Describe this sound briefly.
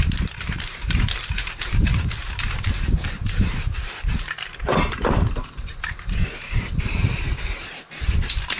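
Aerosol spray paint cans spraying in long hissing passes.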